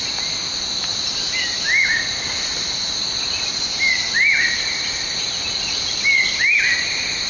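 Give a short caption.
Steady high-pitched insect chorus in woodland.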